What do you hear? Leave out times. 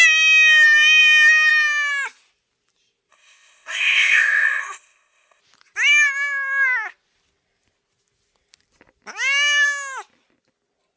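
A domestic cat meowing over and over.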